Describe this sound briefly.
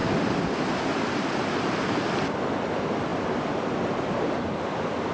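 Rushing water of a mill stream pouring over rocks below a watermill's pond: a steady rush with no tones.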